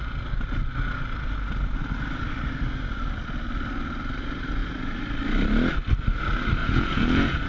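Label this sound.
motorcycle engine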